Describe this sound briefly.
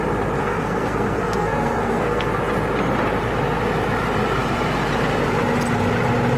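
Caterpillar E120B hydraulic excavator running steadily while its bucket digs and scrapes soil.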